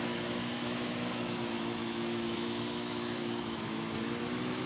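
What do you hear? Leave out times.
Several motorcycle engines running together, idling with blips of the throttle.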